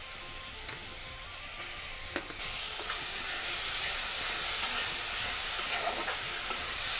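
Grated pointed gourd sizzling as it fries in hot mustard oil in a metal kadai, stirred with a steel spatula that scrapes and taps against the pan now and then. The sizzle grows louder about two and a half seconds in.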